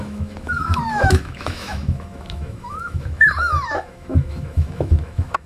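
Golden retriever puppies about three and a half weeks old whining in short, high, sliding cries as they play-wrestle. There are a couple of falling whines about a second in and a longer wavering one midway. Scuffling and soft bumps from the puppies tumbling together run underneath.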